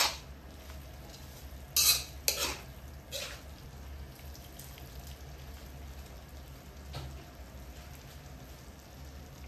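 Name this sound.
spoon and wok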